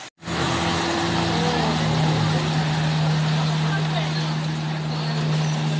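A boat's engine runs at a steady, unchanging pitch over a rush of water and wind noise. It starts abruptly less than a second in, after a brief trickle of fountain water.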